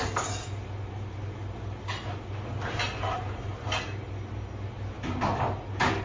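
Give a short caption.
Stainless steel pans and dish racks clattering and knocking as they are handled at a commercial hood-type dishwasher, in irregular bursts over a steady low hum.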